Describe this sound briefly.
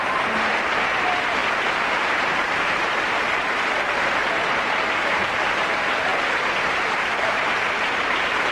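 Large theatre audience applauding steadily, the clapping holding at an even level throughout.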